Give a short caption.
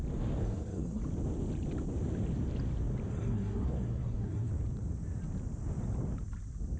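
Strong wind buffeting the camera microphone as a loud, steady rumble, with water swishing around the legs of someone wading in a shallow creek.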